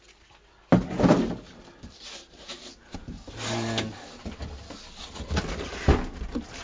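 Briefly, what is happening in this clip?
Cardboard box flaps and foam packing being handled.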